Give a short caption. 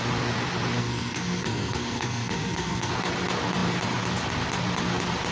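Fingernails tapping on a small hard plastic toy piece.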